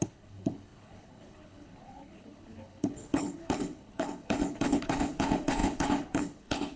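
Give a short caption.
Small metal parts clinking together as a router bit is handled and changed at the router's collet: a few single clinks.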